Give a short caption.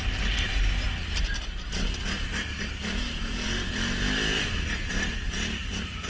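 Can-Am Renegade XMR 1000's Rotax V-twin engine revving up and down over and over as the ATV is ridden, with a steady low rumble underneath.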